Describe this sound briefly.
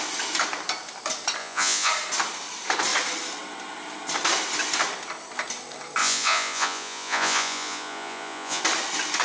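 Automatic packing machine closing shell-shaped plastic cases of tooth powder.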